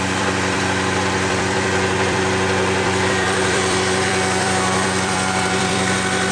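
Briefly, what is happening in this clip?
Bench-top spindle moulder (wood shaper) running steadily, its spinning cutter head milling the edge of a wooden board as the board is fed past it, with a constant motor hum under the noise of the cut.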